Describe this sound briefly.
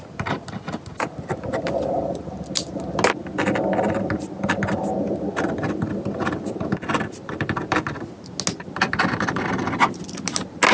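Ballpoint and gel pens (Pentel Calme, Uni and Pilot Juice) scratching across paper as lines of writing samples are written out. Several sharp clicks cut in as the retractable pens are handled.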